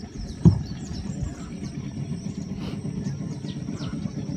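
Lakeshore birds calling in a chorus of short, quick, falling chirps over a steady high-pitched tone. A single dull thump just under a second in.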